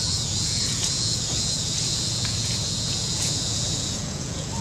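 Steady high-pitched drone of insects, stopping about four seconds in.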